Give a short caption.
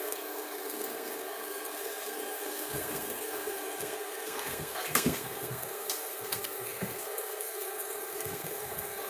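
Water running steadily from a toy sink's faucet into its basin, with splashing and several sharp knocks as a macaque handles plastic dishes and toys in the water.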